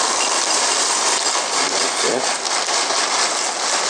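Plastic inner bag of a box of Special K cereal rustling and crinkling as it is handled and tipped, with a light patter of cereal flakes.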